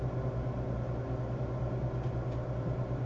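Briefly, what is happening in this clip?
Steady low hum over an even hiss, background room noise with no speech.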